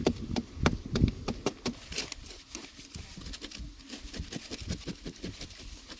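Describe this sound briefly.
A short-handled digging blade striking and scraping into hard, dry clay soil over and over in quick short strokes.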